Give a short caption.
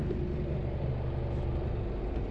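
Small wooden fishing boat's engine running steadily, with scattered light clicks and knocks over it.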